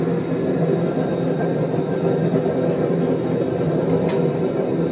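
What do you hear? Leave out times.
Burner of a gas-bottle foundry furnace running steadily, a continuous rumble with a low hum in it.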